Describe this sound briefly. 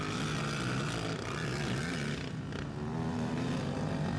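Engines of several racing quads over 450 cc revving hard, their pitch rising and falling as the riders accelerate and back off around the dirt track.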